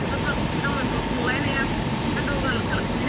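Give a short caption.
Loud, steady running noise of a bottling plant's preform feed and stretch blow-moulding machinery.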